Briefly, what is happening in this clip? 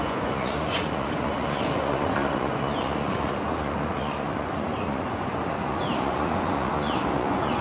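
Outdoor ambience: a steady rushing background noise.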